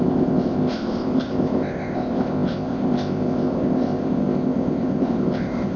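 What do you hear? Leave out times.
Rajdhani Express passenger coaches rolling past as the train pulls out: a steady rumble with repeated clickety-clack of wheels over rail joints.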